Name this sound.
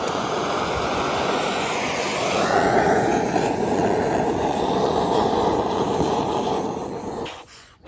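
bee smoker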